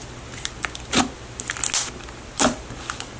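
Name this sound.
slime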